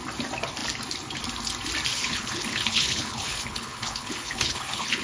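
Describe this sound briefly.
Bathroom tap running into a ceramic washbasin, the water splashing over hands held under the stream.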